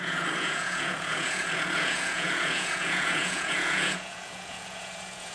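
Rotary tool motor running with a diamond burr grinding the inside of a hard 50 New Taiwan Dollar coin ring to enlarge it. A steady motor hum runs under a harsh grinding hiss, and the grinding drops away about four seconds in while the motor keeps running.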